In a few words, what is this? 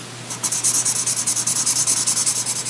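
marker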